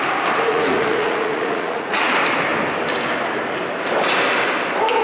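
Ice hockey play in an indoor rink: sharp knocks of sticks and puck against each other and the boards over the noise of skating, with spectators talking and calling out, all echoing in the arena.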